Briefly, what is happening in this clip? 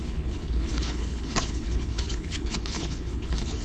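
Football trading cards being flipped and shuffled in the hands: an irregular run of soft ticks and rustles of card stock over a low steady hum.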